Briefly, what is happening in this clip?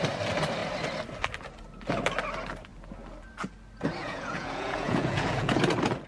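Battery-powered ride-on toy Mercedes ML63 AMG driving: its electric motors whine and its plastic wheels roll over concrete and dry leaves.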